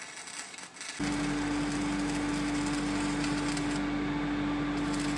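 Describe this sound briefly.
Stick (MMA) arc welding with a 3.2 mm electrode on steel.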